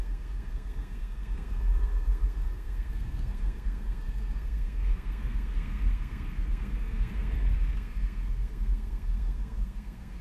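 Steady low rumble of riding a OneWheel XR+ electric board along an asphalt path: wind buffeting the microphone and the board's single wheel rolling on the pavement.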